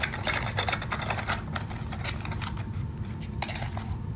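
Small plastic clicks and taps as the Ring alarm kit's plug adapters are handled, over a low steady hum, with a sharper click near the end.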